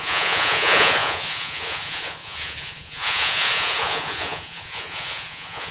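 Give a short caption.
Soap-soaked sponges squeezed by hand in a basin of thick suds, squelching wetly.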